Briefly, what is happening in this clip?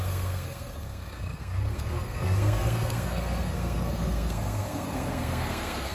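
JCB 3DX backhoe loader's diesel engine running, its revs rising and falling as the loader works crushed stone.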